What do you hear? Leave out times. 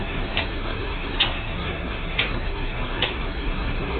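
Howard Miller triple-chime grandfather clock ticking.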